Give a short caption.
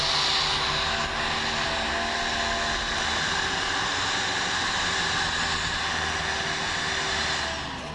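Bee vacuum running with a steady loud hiss and motor whine.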